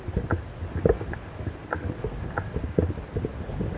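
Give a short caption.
Footsteps through woodland undergrowth: irregular crunches, snaps and knocks of twigs and cut branches underfoot.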